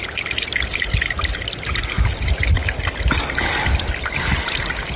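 Small mountain brook trickling over rock under melting snow, with irregular low muffled thumps on the microphone.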